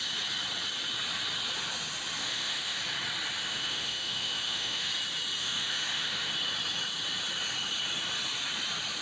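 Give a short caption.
Eurocopter EC135 twin-turbine helicopter running on the ground with its rotor turning before lift-off.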